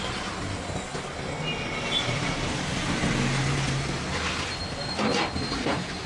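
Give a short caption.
Liquid fat poured from a plastic jug into a large empty steel kadai, splashing and pooling against the metal, over a steady low background hum.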